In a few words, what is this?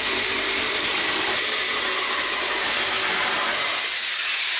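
jigsaw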